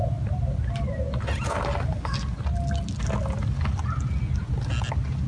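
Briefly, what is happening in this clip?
An 18-inch Sorbo squeegee's rubber blade drawn across wet, soapy window glass, giving short intermittent squeaks over a steady low hum.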